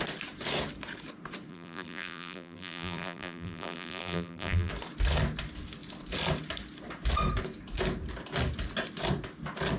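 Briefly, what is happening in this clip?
Large lump of mixed slime being squeezed, folded and stretched by hand, giving a quick, irregular run of sticky clicks and pops.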